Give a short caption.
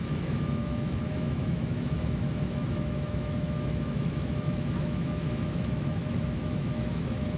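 Steady cabin noise inside an Embraer ERJ-170 jet on approach to landing, heard from a rear seat: a constant low rush of turbofan engine and airflow noise with a faint steady hum on top.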